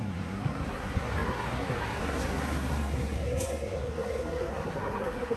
Sound effects > Vehicles
Sun Dec 21 2025 (18)
highway, road, truck